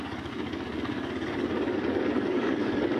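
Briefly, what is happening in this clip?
Motorcycle running along a wet road.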